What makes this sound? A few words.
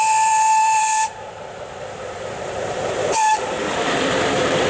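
freight train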